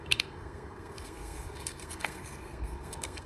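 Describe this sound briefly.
Paper rustling and crinkling as a folded instruction leaflet is handled and opened out, with scattered small clicks and taps.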